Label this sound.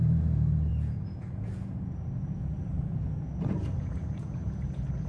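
pot lid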